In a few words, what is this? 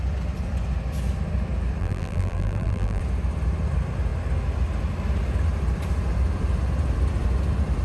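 diesel locomotive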